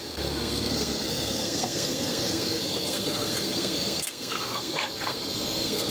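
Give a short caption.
Chicken and spice masala sizzling in a hot pan on a gas stove.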